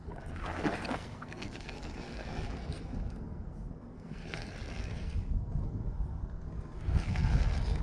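Wind rumbling on the microphone aboard a kayak, with a few short swishes of water against the boat.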